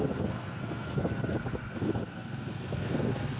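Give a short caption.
Motorcycle engine running steadily while riding along a road, with rough, fluctuating road noise.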